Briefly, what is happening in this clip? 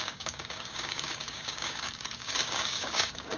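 Clear plastic wrap crinkling as hands unwrap and handle a bundle of small bags of diamond painting drills.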